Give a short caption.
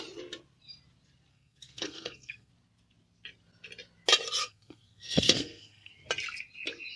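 Steel ladle clanking and scraping against aluminium pots as boiled rice and water are ladled from the pot into a bowl.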